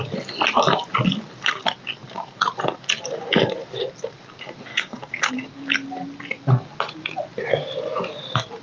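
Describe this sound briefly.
Close-up chewing and lip-smacking of a person eating squirrel curry and rice with his hands: a steady run of short, sharp mouth smacks.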